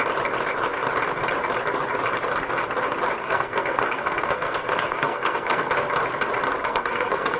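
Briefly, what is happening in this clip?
Sustained applause from a crowd: dense, steady clapping with no letup.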